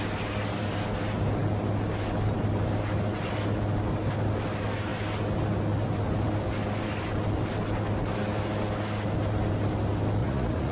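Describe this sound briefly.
Gyroplane in flight: the steady drone of its engine and propeller, with a constant hum, and wind rushing over the microphone in gusts.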